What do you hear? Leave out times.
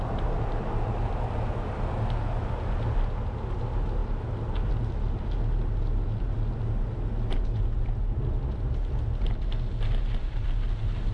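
Steady wind rumble on a GoPro's microphone while riding a bicycle along an asphalt road.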